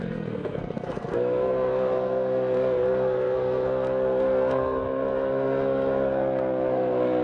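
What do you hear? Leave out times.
Honda Ruckus 50cc scooter engine running at high revs under throttle.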